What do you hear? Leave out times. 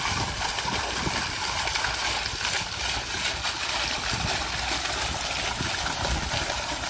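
Garden fountain with a single vertical water jet splashing steadily down onto rocks in a shallow pool, a constant rush of falling water. Low wind rumble on the microphone comes and goes underneath.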